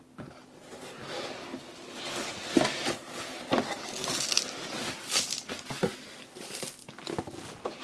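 Cardboard packaging handled by hand: the flaps and a cardboard product sleeve rustling, scraping and lightly knocking, sparse at first and growing busier after about two seconds.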